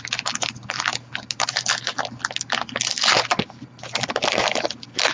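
A 2014 Topps Allen & Ginter card pack's crimped wrapper being torn open and crinkled in the hands: a quick run of dry crackles, the loudest tearing sounds near the end.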